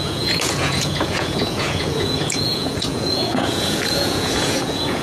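Close mouth sounds of eating with the hands: chewing and lip-smacking, with a few sharp smacks, the loudest about half a second and three seconds in. A steady high insect chirping runs underneath.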